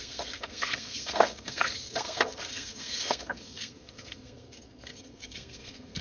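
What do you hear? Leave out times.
Paper sales brochures being handled and leafed through.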